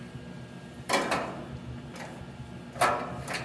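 Two loud clunks about two seconds apart as metal parts are handled during welder setup, over a steady low hum.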